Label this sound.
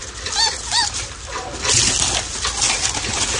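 chinchilla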